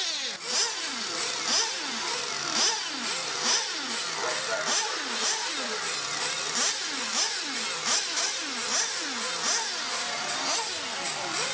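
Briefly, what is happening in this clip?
Small nitro engines of 1/8-scale RC buggies.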